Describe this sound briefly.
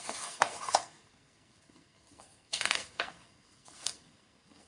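Pages of a paperback picture book being turned by hand.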